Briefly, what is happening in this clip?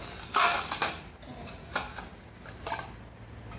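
Plastic plates clattering as they are set down on a tiled floor, a few sharp knocks.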